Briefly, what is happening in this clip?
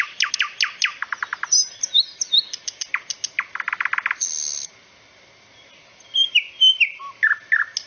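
Thrush nightingale singing.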